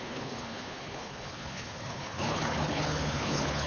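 Street traffic: a steady hum of passing cars and motorbikes. About two and a half seconds in, a louder, steady engine hum with a hiss comes in.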